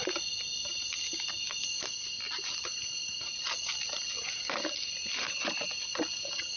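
A steady chorus of night insects, several high-pitched trills layered at different pitches. Occasional short clicks and rustles sound close by over it.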